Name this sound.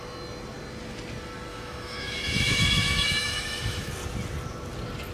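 engine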